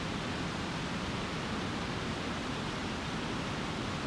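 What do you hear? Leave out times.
BE-7 rocket engine thrust chamber assembly, burning liquid hydrogen and liquid oxygen, firing steadily in a static hotfire test: a loud, even, unchanging rushing noise.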